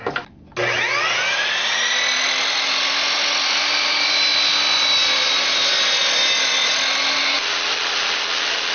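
Kobalt sliding compound miter saw motor spinning up with a rising whine about half a second in, then running steadily as it cuts trim. Near the end the sound shifts to a jigsaw cutting PVC trim.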